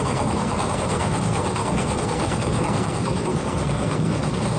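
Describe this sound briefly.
Navneet Youva coloured pencil shading across thick Brustro sketchbook paper: a faint, steady scratchy rasp of the pencil lead.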